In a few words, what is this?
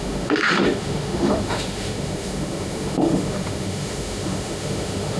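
pasta cooking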